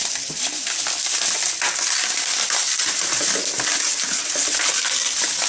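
Yellow padded bubble mailer being handled and pulled open by hand: crinkling and crackling of its paper, with one sharp click about one and a half seconds in.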